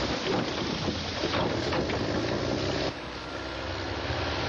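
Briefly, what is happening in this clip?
Snow plow truck engine running.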